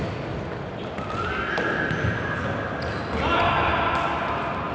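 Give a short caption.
Futsal players shouting to each other in an echoing sports hall, with the ball thudding off feet and the floor several times and short high squeaks of shoes on the court.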